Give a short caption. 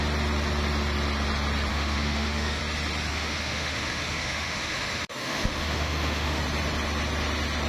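Large band sawmill running steadily, its blade cutting through a trembesi (rain tree) log, with a constant low hum under the noise of the cut.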